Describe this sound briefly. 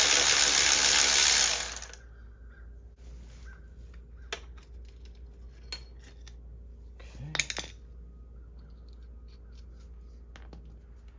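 Cordless ratchet running in bursts as it spins suspension bolts loose.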